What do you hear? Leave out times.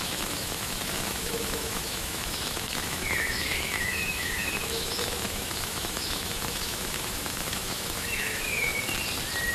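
Steady rain falling.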